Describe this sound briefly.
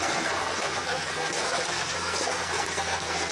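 Hot oil in a propane turkey fryer pot bubbling and crackling hard as a whole turkey is lowered into it, a steady frying rush full of small pops.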